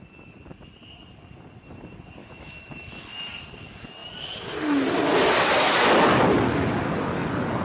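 An F-35C's single Pratt & Whitney F135 jet engine on a carrier landing. A high turbine whine grows louder and rises slightly in pitch as the jet comes in. After the touchdown a loud rush of jet noise peaks and then cuts off suddenly near the end.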